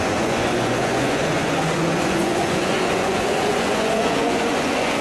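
Subway train pulling out of the station: a steady rumble of wheels on track, with a motor whine that rises in pitch as the train picks up speed.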